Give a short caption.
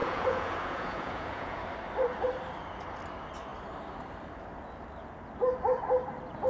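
Embraer 190's CF34 turbofans climbing away after takeoff, their roar fading steadily. Over it come short, high yips in pairs.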